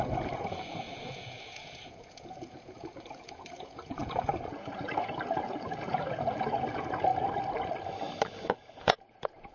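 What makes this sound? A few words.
underwater noise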